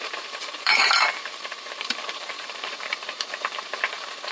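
A pot of soup boiling hard in a stainless steel stockpot, a steady bubbling with small ticks. About a second in there is one brief, loud clatter of dishware against the pot.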